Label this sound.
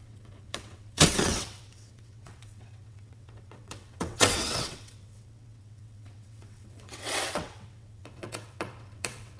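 cordless drill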